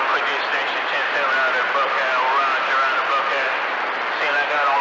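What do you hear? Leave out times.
A man talking over a CB radio on channel 28, heard through the receiver's speaker as a thin voice with a steady hiss of static behind it throughout: a long-distance skip transmission.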